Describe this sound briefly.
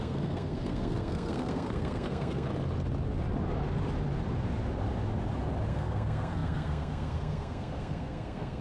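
Downtown street traffic.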